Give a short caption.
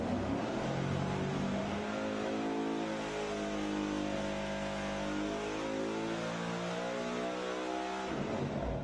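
Racing V8 engine running under load on an engine dynamometer, revving up steadily through a pull.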